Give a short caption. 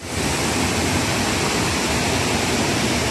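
Rocky mountain stream rushing over boulders in small whitewater cascades, a steady rush of water.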